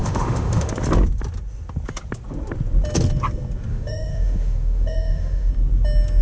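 Volkswagen car door clicking and rattling, then shut with a solid thunk about a second in. Then the car's warning chime starts, repeating about once a second, and a low steady hum sets in partway through as the engine starts and idles.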